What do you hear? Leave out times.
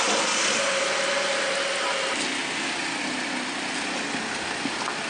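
Car engine starting.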